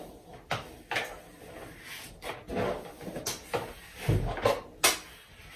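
A hairbrush swept through long straight wig hair: irregular short brushing scrapes and light knocks of handling, with a low thump a little past four seconds and the loudest stroke about five seconds in.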